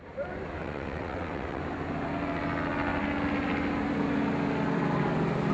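A steady motor hum over the wash of breaking surf, fading in at the start.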